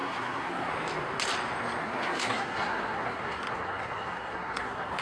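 Inline roller hockey play: a steady rush of noise under sharp clacks of sticks and puck, several scattered through and two quick cracks close together near the end.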